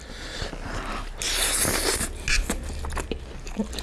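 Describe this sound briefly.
Close-up eating sounds: chewing and biting into a mouthful of food, with short wet bursts and a few sharp clicks.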